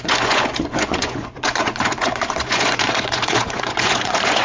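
Plastic anti-static bag around a motherboard crinkling and rustling as it is gripped and lifted out of its box, a dense rapid crackle throughout.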